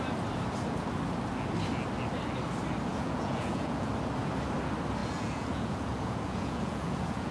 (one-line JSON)
{"title": "Greenlake Park, Seattle Washington", "date": "2010-07-18 12:15:00", "description": "Part twoof a soundwalk on July 18th, 2010 for World Listening Day in Greenlake Park in Seattle Washington.", "latitude": "47.67", "longitude": "-122.34", "altitude": "53", "timezone": "America/Los_Angeles"}